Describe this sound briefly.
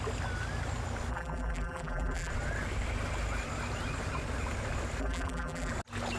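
Outdoor ambience: a steady rumble of wind on the microphone.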